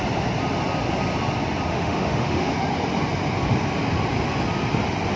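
Snow-fed mountain stream rushing over boulders as white water, a steady rushing noise.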